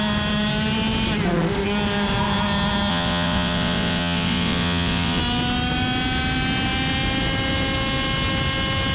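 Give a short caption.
Two-stroke racing kart engine heard onboard at full throttle. Its pitch climbs in long rising sweeps down each straight and drops sharply several times as the kart slows for corners.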